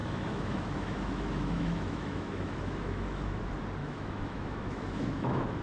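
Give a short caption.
Steady room hum and noise.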